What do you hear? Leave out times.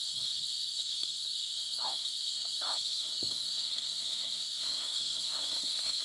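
Steady, dense chorus of night insects, a constant high-pitched buzzing, with faint scattered rustles and ticks beneath it.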